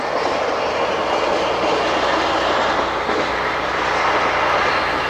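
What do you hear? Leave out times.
Diesel train approaching and running past.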